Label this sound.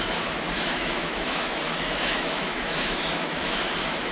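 sauna suit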